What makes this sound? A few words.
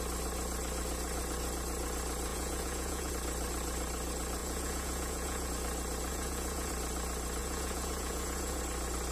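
car engine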